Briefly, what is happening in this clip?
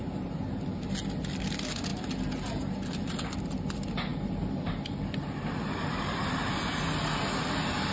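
A steady low rumble runs throughout.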